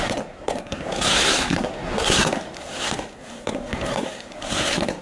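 Fireworks display: aerial shells bursting in an uneven string of sharp bangs, one or two a second, with short stretches of hiss between them.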